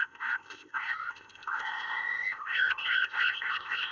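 Birds honking: a quick run of short calls, about three a second, then a longer held call near the middle, and many calls overlapping toward the end.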